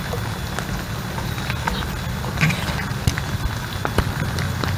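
Rain in a tropical forest: a steady wash of rainfall with a few scattered sharp drip ticks, over a low steady rumble.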